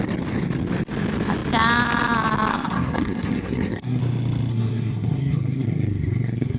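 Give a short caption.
Motorcycle engine running with wind noise at road speed.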